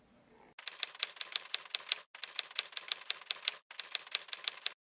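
Typewriter keys striking in quick succession, about seven keystrokes a second with two short breaks, as a title is typed out; the typing cuts off suddenly near the end.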